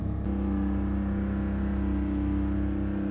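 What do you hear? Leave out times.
Boat travel lift's engine running steadily with a constant droning tone as the lift hoists a sailboat out of the water in its slings.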